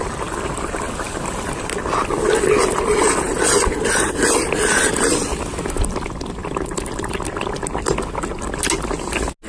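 Hot frying oil bubbling faintly in a large kadhai as a metal ladle is stirred through it. Two short sharp clicks come near the end, a little under a second apart.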